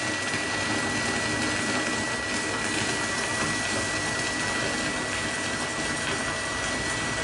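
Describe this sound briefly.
Stick-welding arc running a 3.2 mm electrode along thin square steel tubing, fed by a Wintech WIN200 mini inverter welder at its maximum current: a steady, unbroken crackle and hiss. A faint steady high tone runs underneath.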